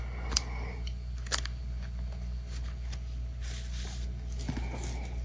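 Baseball trading cards and pack wrappers being handled: two sharp clicks about a second apart near the start, then faint rustling later, over a steady low hum.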